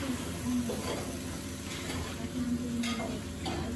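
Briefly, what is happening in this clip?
A white soup spoon stirring and scooping thick mapo tofu sauce in a ramen bowl.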